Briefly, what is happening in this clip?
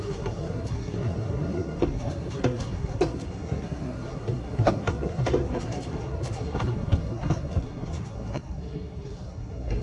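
Narrow-gauge railway carriage running along the track, heard from its open end balcony: a steady low rumble with scattered clicks and knocks from the wheels and couplings.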